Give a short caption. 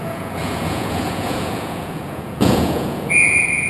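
Echoing indoor ice rink ambience of skates and play.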